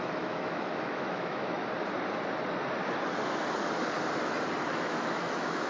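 Steady rushing wind and road noise from a car on the move, turning a little brighter about two and a half seconds in.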